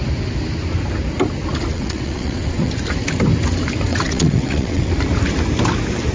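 Cast net being hauled out of the river into an aluminium boat: water splashing and dripping from the mesh in scattered small splashes, more of them in the second half, over a steady low rush of wind and flowing water.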